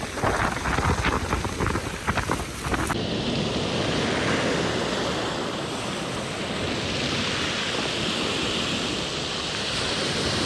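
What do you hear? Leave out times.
Pacific surf breaking and washing up a cobble beach, a steady rushing that swells and eases, with wind buffeting the microphone.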